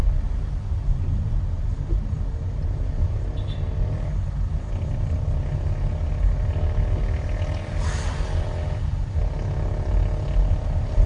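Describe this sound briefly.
Car driving along a road: a steady low rumble of road and engine noise, with a few brief swishes scattered through it.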